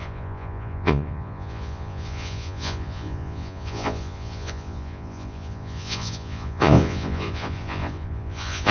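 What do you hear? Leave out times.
A handful of separate sharp metal knocks and clanks.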